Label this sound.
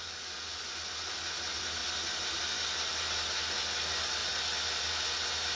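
sanding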